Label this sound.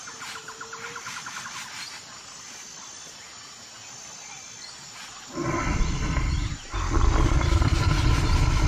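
goat, lion cub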